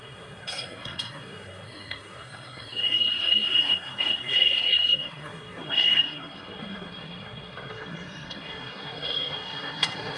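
A vehicle horn tooting three times, two longer toots and a short one, over steady traffic noise, with a couple of sharp metal clicks from spanner work on the engine about a second in.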